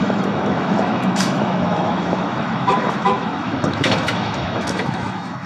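Outdoor background noise with a steady low hum, then a short run of beeping tones about two and a half seconds in and a few sharp clicks a second later.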